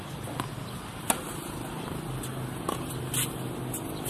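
Tennis ball struck by rackets and bouncing on a hard court: a few sharp, spaced knocks, the loudest about a second in, over a steady low hum.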